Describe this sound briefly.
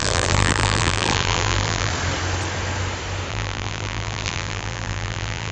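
Scania K230UB single-deck city bus's diesel engine pulling away from a stop.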